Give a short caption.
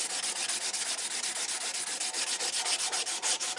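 Strip of 320-grit sandpaper pulled back and forth around a knife's micarta handle scales, shoe-shine style.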